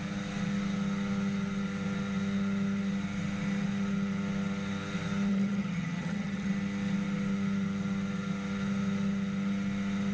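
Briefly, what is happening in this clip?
Engine and pusher propeller of a microlight flying boat (an inflatable-hull trike) running steadily in cruising flight. It makes a loud, even drone with a strong low hum whose pitch hardly changes.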